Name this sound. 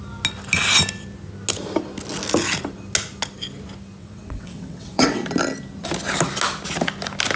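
kitchen appliance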